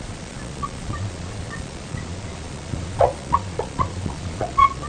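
Marker squeaking on lightboard glass as words are written: a run of short squeaks, sparse and faint at first, closer together and louder in the second half, some dropping in pitch. A steady low hum lies under them.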